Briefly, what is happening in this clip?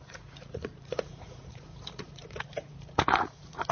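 English bulldog chewing and crunching its food, in irregular bites with a few louder crunches.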